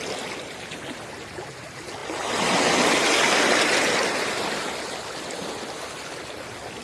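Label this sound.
ocean waves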